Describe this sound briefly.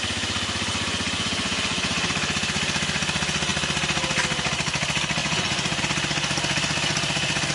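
The single-cylinder diesel engine of a two-wheel power tiller runs steadily with a fast, even chug, working under load as the tiller churns through a flooded rice paddy.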